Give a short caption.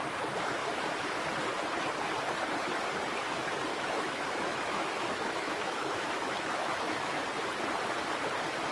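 Shallow rocky stream rushing and splashing over a low cascade, a steady even sound of running water.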